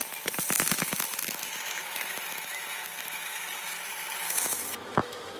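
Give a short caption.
Electric arc welding on a steel flange and truck axle shaft: the arc crackles and spits with many irregular sharp pops over a steady hiss.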